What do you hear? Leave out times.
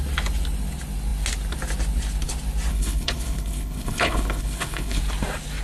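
Hands rubbing and pressing brown packing tape down onto cardboard, with scattered rustles and clicks.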